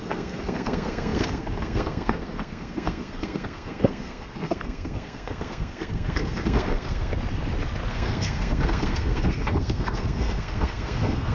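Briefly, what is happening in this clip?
Wind buffeting the microphone of a mountain bike's camera at speed on an enduro descent, with tyre noise and scattered knocks and rattles from the bike on rough ground.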